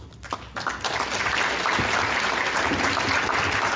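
Audience applauding: a few scattered claps at first, building about a second in to full, steady applause from many hands.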